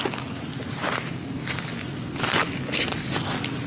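Footsteps on garden soil and dry leaves: a few irregular, crackly steps each second over a low steady rumble.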